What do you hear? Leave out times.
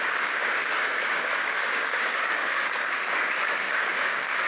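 A large audience applauding at length.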